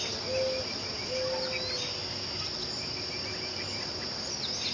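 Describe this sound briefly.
Crickets trilling in one steady, high-pitched drone.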